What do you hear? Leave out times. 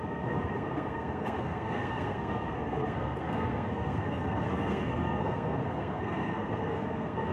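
Running noise inside a JR East E233-5000 series electric train at speed: a steady rumble of wheels on rail with a few faint steady whining tones.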